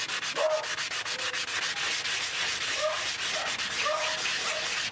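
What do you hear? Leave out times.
Sanding block rubbed rapidly back and forth over a cured Bondo body-filler patch on a golf cart's metal panel, wet sanding under running water: a fast, even rasping.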